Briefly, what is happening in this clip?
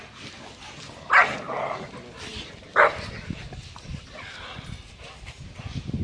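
Dogs barking.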